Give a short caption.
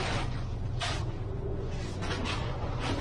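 A ready-mix concrete truck runs steadily while wet concrete comes down its chute.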